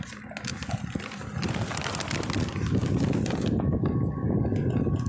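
Strong gusting wind buffeting a phone's microphone while a wheelchair rolls over asphalt, with scattered clicks and knocks. The buffeting grows heavier about one and a half seconds in.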